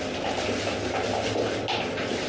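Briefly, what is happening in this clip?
Plastic bottles and containers for hair dye clicking and clattering on a bathroom counter as they are handled and set out.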